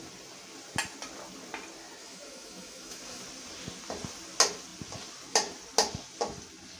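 A long-handled metal spoon stirring thick dal curry in a metal pot: a handful of light clicks and scrapes of the spoon on the pot, the sharpest in the second half, over a faint steady background.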